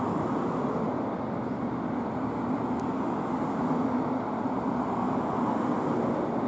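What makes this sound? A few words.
road traffic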